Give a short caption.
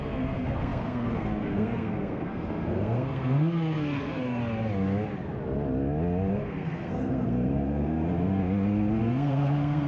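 Onboard sound of a racing dirt bike's engine, revving up and dropping back over and over as the throttle is worked around the track.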